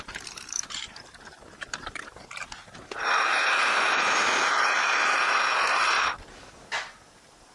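A 25/64-inch drill bit in a metal lathe's tailstock chuck cutting a counterbore for a screw head into a spinning metal workpiece. It gives a steady cutting noise for about three seconds, starting about two and a half seconds in after a few faint clicks and stopping sharply.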